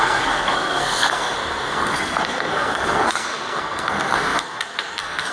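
Indoor ice rink during hockey play: a steady rushing hiss with a few sharp clacks from sticks and puck on the ice. The hiss drops quieter about four and a half seconds in.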